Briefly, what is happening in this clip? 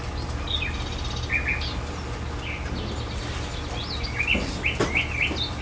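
Birds chirping with many short, high calls, while a few sharp clicks and taps come from spice containers being handled over a small bowl. A steady low hum sits underneath.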